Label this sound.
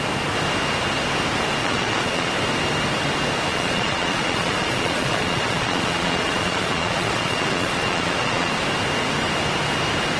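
intercom hiss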